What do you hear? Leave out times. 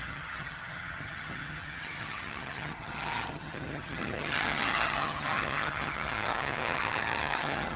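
Road traffic: cars and lorries passing one after another, their noise swelling and fading as each goes by, over a steady low rumble, with some wind on the microphone.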